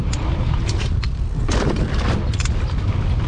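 Wind buffeting the action camera's microphone as a full-suspension mountain bike rolls down a dirt trail, a steady low rumble. Irregular sharp clicks and knocks run through it as the bike rattles over the ground.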